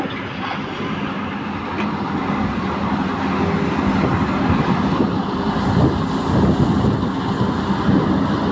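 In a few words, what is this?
backhoe loader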